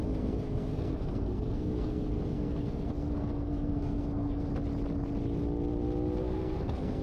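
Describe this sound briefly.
Engine of a moving vehicle running steadily over a heavy low rumble.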